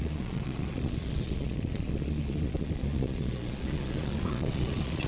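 A steady low rumble of wind buffeting the microphone, with a few faint pops of distant fireworks bursting; the sharpest crack comes about five seconds in.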